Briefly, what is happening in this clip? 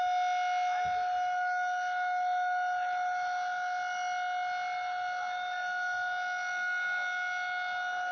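Dam warning siren sounding one steady, unwavering tone, the alarm that is given while the spillway gates are open and releasing water.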